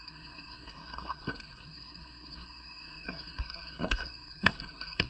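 A steady high-pitched trill of night insects, with a few scattered soft clicks and taps over it.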